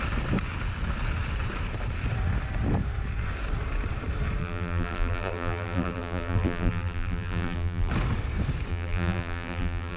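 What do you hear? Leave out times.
Wind rushing over an action camera's microphone while riding a mountain bike down a dirt singletrack, with the tires rumbling over the trail and scattered knocks and rattles from the bike over bumps.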